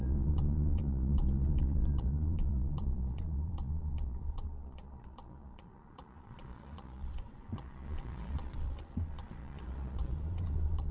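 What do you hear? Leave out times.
Car driving, a steady low road and engine rumble.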